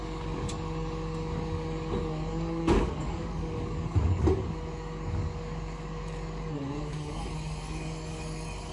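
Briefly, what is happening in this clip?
Rear-loading garbage truck's diesel engine idling steadily while its bin lifter empties and lowers a large wheelie bin.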